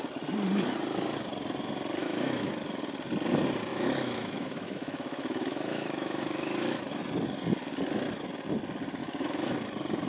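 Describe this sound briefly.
KTM 350 EXC-F's single-cylinder four-stroke engine, revving up and down under changing throttle as the bike is ridden along a rough dirt trail.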